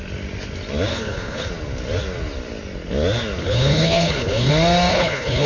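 Chainsaw running: idling at first, then revved up and down over and over, its pitch rising and falling about once a second. It grows louder from about halfway through.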